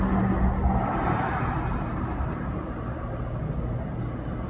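Traffic noise: a road vehicle passing, swelling about half a second in and then fading, over a steady low hum.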